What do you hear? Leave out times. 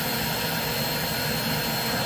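Carpet-cleaning extractor running steadily, its vacuum drawing air and water up through the floor wand as the cleaning head passes over the rug: a constant rushing whine.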